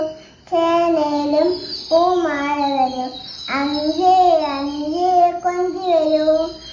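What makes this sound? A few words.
child singing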